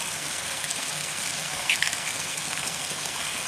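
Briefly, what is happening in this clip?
Stream water running steadily.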